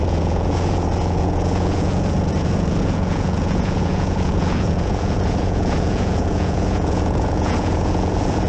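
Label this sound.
motorcycle engine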